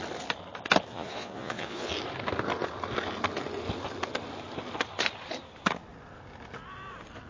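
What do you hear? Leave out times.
Skateboard wheels rolling on concrete pavement, with several sharp clacks of the board.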